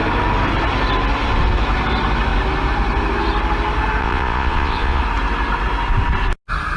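A DB Class 425 electric multiple unit running away along the track: a steady low rumble of wheels on rail with a faint whine, slowly fading. Near the end the sound cuts out for a moment and a different steady noise starts.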